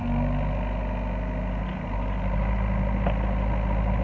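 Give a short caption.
Hyundai 60 excavator's diesel engine running steadily, its pitch stepping up and down now and then as the hydraulics take load, with a few faint knocks from the debris being worked.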